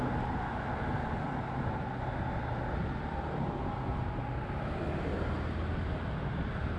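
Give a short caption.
Small motorcycle riding on a highway: steady wind buffeting the microphone over the engine's constant hum, with car traffic alongside.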